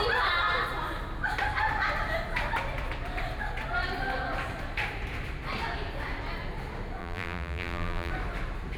Hsinchu Station - Underpass
walking in the Underpass, Sony PCM D50 + Soundman OKM II